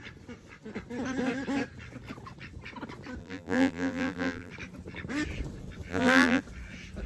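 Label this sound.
duck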